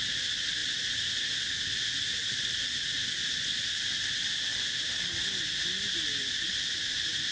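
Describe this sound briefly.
Steady chorus of insects, a continuous high-pitched drone that holds at one level without a break.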